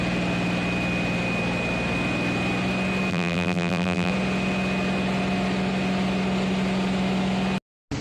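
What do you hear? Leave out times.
A large engine running steadily and loudly at close range.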